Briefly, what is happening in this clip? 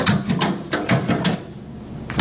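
Chiropractic drop table's sections dropping with sharp clacks under a series of quick thrusts, well over a dozen in irregular groups. These are drop adjustments meant to torque a sacrum rotated toward the right back to the left.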